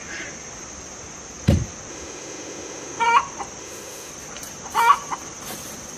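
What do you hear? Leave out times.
Chickens clucking.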